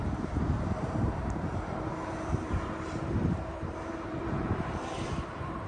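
Outdoor ambience with wind buffeting the microphone in an irregular low rumble, over a faint steady engine-like hum. It cuts off suddenly at the end.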